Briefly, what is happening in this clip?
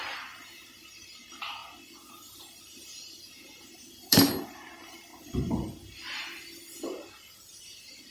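Scattered metallic clinks and clanks of tools and parts being handled on a V8 engine under teardown.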